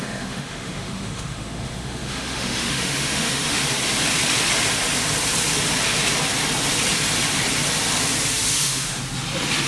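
A car driving through floodwater across the road: water rushes and sprays against the body and side windows, heard from inside the cabin over the running engine. The rush starts about two seconds in and eases briefly near the end.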